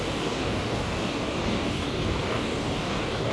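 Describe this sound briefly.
Ocean surf breaking and washing up a sandy beach, a steady rushing wash of waves.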